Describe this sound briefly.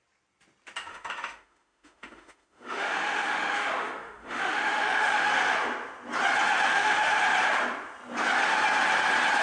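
Scattered clicks and knocks.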